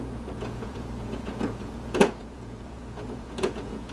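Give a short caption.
Home sewing machine stitching free-motion embroidery through a baseball cap.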